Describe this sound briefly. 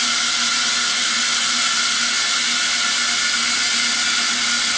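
Steady hiss with a faint hum beneath it.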